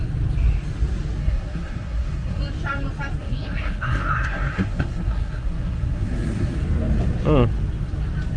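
A low, steady outdoor rumble with no clear source, likely traffic. About three and a half seconds in, a brief wavering high-pitched call sounds over it.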